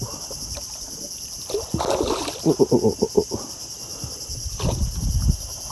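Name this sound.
fish splashing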